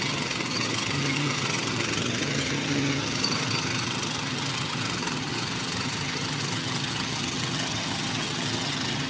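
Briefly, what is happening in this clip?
Hand-held petrol-engined rock breakers (jackhammers) running steadily as miners dig into the pit's rock, the engine drone wavering slightly in pitch over a dense hammering rattle.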